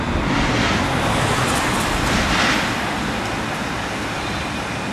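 City street traffic noise. A road vehicle passes close by, its hiss swelling about half a second in and fading by about three seconds.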